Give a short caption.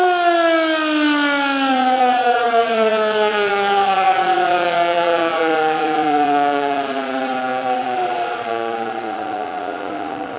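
Federal Signal Model 2 electromechanical siren sounding its daily noon blast.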